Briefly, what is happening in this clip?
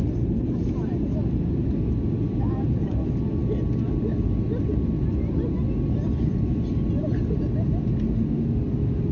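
Steady roar of engine and airflow noise inside a jet airliner's cabin as it descends to land.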